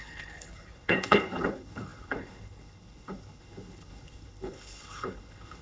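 Metal fork scraping and tapping against a nonstick frying pan while stirring frying egg and peanuts, over a faint sizzle. A quick run of loud scrapes comes about a second in, followed by a few single taps.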